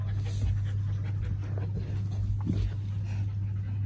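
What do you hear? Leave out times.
A dog panting, over a steady low hum.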